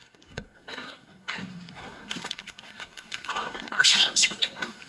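Crinkling and crackling of a small plastic snack packet being handled and opened: a run of irregular crackles that grows louder about four seconds in.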